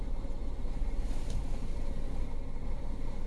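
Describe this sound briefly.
Car engine idling steadily in neutral with the vehicle stopped, heard from inside the cabin as a constant low hum.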